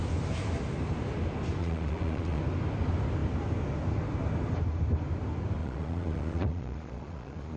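City street traffic: a steady low rumble of passing road vehicles and trams, with a short hiss about half a second in and a sharp click near the end.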